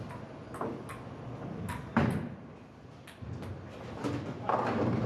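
Bowling alley lane sounds: a loud, sharp thud about one and a half seconds in, a bowling ball rolling down a wooden lane, and a rough clatter building near the end as the ball reaches the pins.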